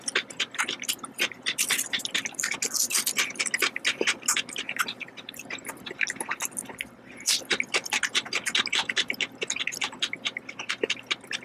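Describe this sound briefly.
Potato chips crunching as they are bitten and chewed close to the microphone: a dense, irregular crackle of sharp crunches.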